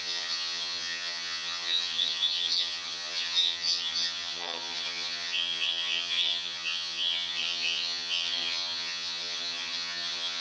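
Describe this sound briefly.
Songbirds singing, with short chirps and trills repeated again and again, over the steady rush of a rocky mountain stream.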